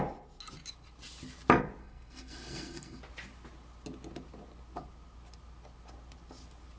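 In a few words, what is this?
pliers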